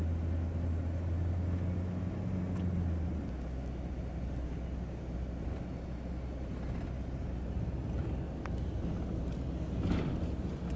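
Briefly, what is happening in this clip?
Car engine and road noise heard from inside the cabin while driving.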